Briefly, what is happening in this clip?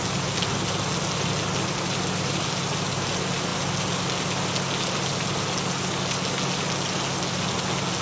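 Steady recorded rain falling, with a few low steady tones underneath: the binaural beat frequencies.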